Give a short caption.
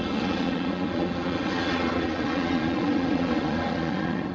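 Motorcycle engines of a long convoy running continuously as the bikes ride past at low speed, a dense mix of many engines.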